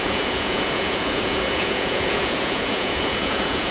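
Metro train car standing at a station platform, heard from inside: a steady hum with a few held tones from the train's running equipment.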